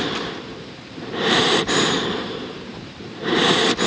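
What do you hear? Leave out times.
Small dog breathing slowly and noisily through its nose as it rests, heard very close up.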